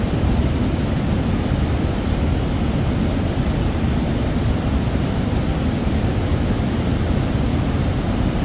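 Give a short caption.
Water falling from the Cleveland Dam into the rocky canyon pool below: a steady, deep rush that never lets up.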